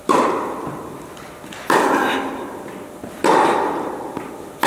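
Tennis ball struck by rackets in a baseline rally, four sharp pops about a second and a half apart, each ringing on in the echo of an indoor tennis hall.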